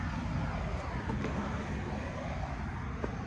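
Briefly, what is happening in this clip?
A car driving past.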